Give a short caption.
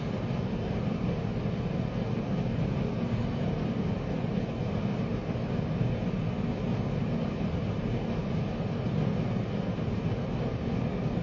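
Steady low background rumble with no distinct events, the room's own noise during a pause in speech.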